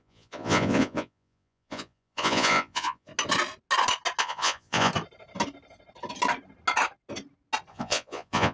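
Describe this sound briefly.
Glasses, a glass bowl and stainless steel pots and lids clinking and knocking as they are lifted out of a dishwasher's wire racks, one item after another. A few clinks ring briefly.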